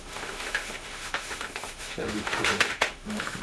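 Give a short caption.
Tarp material being handled and folded.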